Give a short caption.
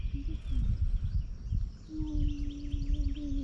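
Small birds chirping in short, repeated notes over a low, uneven rumble of outdoor noise.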